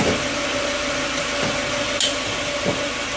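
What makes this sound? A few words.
circuit board handling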